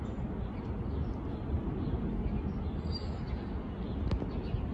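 Steady low rumble of a jet airliner flying high overhead.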